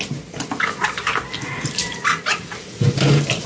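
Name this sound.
water splashing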